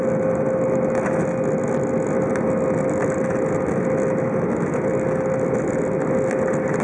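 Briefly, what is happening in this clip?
Airbus A320 jet engines and cabin noise heard from inside the cabin while taxiing: a steady rumble with a hum.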